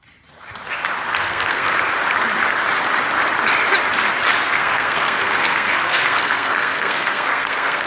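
Audience applauding a choir. Out of near silence it begins about half a second in, builds quickly to steady clapping and holds there.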